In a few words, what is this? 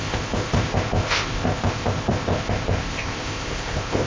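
pencil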